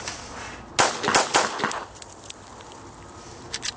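Handgun fired three times in rapid succession about a second in, the first shot followed quickly by a pair, as a 3-yard drill of three rounds within three seconds.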